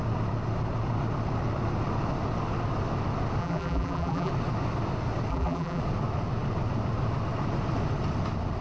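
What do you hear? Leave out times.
Class 40 diesel locomotive D335's English Electric 16SVT engine throbbing at full power, a steady deep drone mixed with wheel-on-rail noise, echoing inside a brick railway tunnel. The recording is pushed to its limit and overloaded by the loudness.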